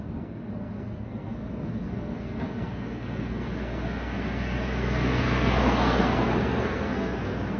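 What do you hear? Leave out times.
Steady low rumble of traffic and rail yard, with a vehicle passing close by.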